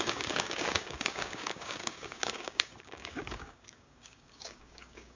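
A bag of Lay's potato chips crinkling as a hand rummages in it, with chips crunching as they are bitten and chewed. Dense crackling for about the first three seconds, then quieter, scattered crunches.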